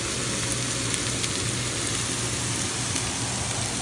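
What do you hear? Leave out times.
Sliced carrots, onion and green bell pepper sizzling in oil in a frying pan as they are stir-fried with a wooden spoon, a steady hiss broken by a few light clicks.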